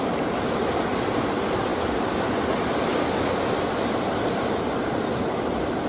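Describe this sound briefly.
Big ocean waves breaking on a beach: a steady, unbroken rush of surf.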